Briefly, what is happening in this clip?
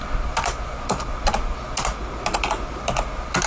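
Typing on a computer keyboard: irregular runs of keystroke clicks with short pauses between them, over a low steady hum.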